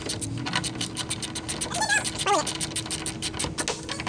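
Hand ratchet wrench clicking rapidly as a bolt is cranked in and snugged up on a tailgate-assist bracket. A brief whining vocal sound comes about two seconds in.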